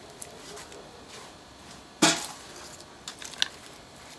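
Handling noise while repotting plants: one sharp knock about two seconds in, then a couple of fainter clicks.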